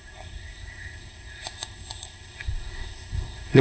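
A few faint, short clicks, three close together about two seconds in, over a low electrical hum and a faint steady high whine. A man's voice starts just before the end.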